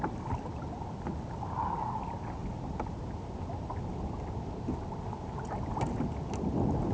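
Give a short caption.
Wind buffeting the microphone over choppy water lapping against a fishing kayak's hull, with scattered small clicks and splashes.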